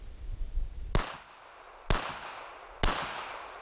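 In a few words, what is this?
pistol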